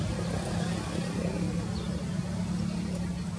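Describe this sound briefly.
An engine running steadily, a low even hum that holds through the whole stretch.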